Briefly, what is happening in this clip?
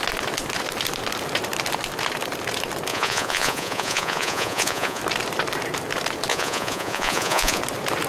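Wood campfire crackling, with many sharp, irregular pops over a steady hiss of flame.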